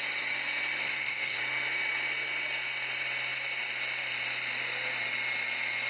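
Farm-class pulling tractor's diesel engine running steadily under full load as it drags the weight sled, a constant loud drone with a thin high-pitched whine over it and no change in pitch.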